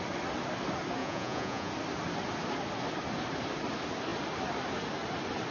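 Small waterfall pouring down a narrow rock channel: a steady, loud rush of falling and splashing water.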